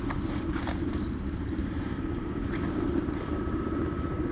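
Steady rushing of a shallow river running over stones, with a few faint clicks.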